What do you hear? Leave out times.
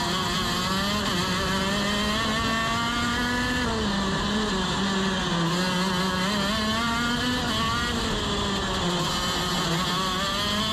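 TM KZ-R1 125cc two-stroke shifter kart engine at racing speed, its pitch climbing again and again and falling back as the kart accelerates and slows through the corners, with a steady rushing hiss over it.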